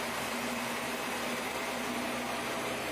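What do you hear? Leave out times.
Monarch 10EE lathe running at its top spindle speed of 4,000 RPM: a steady mechanical whir with a few steady tones, holding an even pitch and level.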